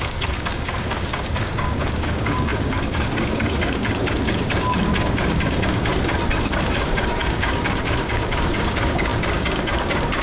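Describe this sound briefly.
Small narrow-gauge locomotive working at low speed, its engine running with a rapid, even beat.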